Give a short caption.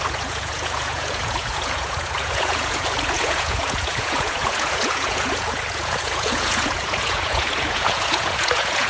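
Shallow stream running over rocks, a steady rush of flowing water.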